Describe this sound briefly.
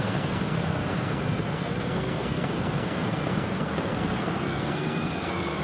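Motor scooter engines running in a moving group ride, with a dense rush of wind and road noise over the microphone.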